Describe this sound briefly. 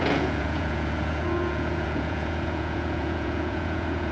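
Diesel engine and hydraulics of a Caterpillar tracked excavator working steadily under load as it digs soil, swings and dumps it into a dump truck bed, with the engine's pitch shifting as the arm moves.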